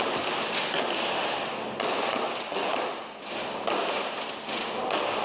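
Airsoft gunfire: a string of sharp, unevenly spaced pops and BB hits, about eight in a few seconds, over a steady background hiss.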